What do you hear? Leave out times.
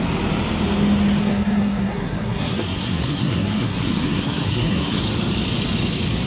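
Steady road traffic at a railway level crossing: motorcycles and cars passing.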